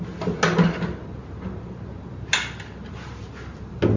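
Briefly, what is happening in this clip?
Countertop electric oven's door opened and a metal baking tray slid onto its wire rack: a handful of sharp metal clanks and scrapes.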